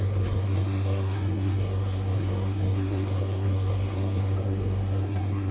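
Steady low mechanical hum in the room, with a few faint scrapes of a Mora knife shaving the end of a small wooden axe handle.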